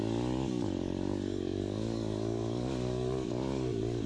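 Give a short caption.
Dirt bike engine revving up and down under throttle while riding, its pitch rising and falling again and again.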